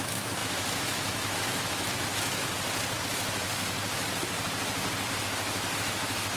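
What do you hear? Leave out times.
ATV engine running steadily as it climbs through a rocky stream, over the loud rush of whitewater.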